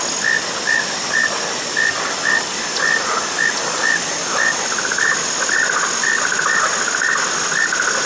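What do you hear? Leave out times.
Insects calling: a steady high-pitched drone.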